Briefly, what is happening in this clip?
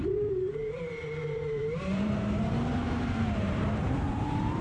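FPV quadcopter's brushless motors and propellers whining.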